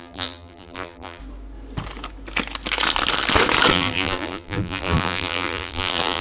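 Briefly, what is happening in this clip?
Wrappers of 2020 Select Euro soccer trading-card packs being crinkled and torn open by hand.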